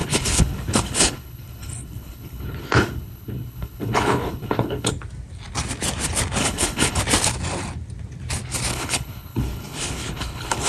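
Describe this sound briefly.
Paper towel rubbing and wiping over a titanium knife handle scale in repeated bursts.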